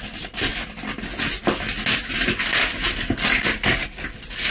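Baking paper crinkling and crackling as it is handled and pulled out of its cardboard box, in irregular sharp crackles.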